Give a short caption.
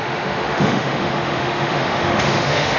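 Rotor aluminium die-casting machine running a cycle.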